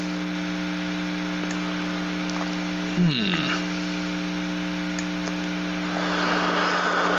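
Steady electrical mains hum picked up by a headset microphone, with a few faint clicks. About three seconds in, a brief falling murmur from a man's voice, and near the end a rising breathy rush.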